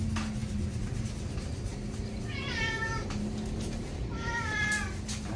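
Maine Coon cat meowing twice while being shampooed in a bath; each meow lasts under a second, and the first falls in pitch.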